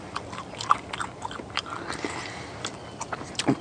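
A person chewing and biting into a breaded, fried squirrel leg, with irregular crunchy clicks and mouth sounds.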